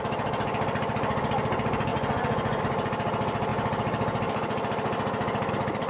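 A small boat engine running steadily under way, with a fast, even pulse.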